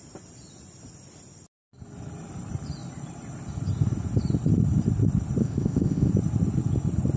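Steady high-pitched drone of insects, broken by a brief dropout about one and a half seconds in, with a low, uneven rumble rising beneath it from about three and a half seconds in and becoming the loudest sound.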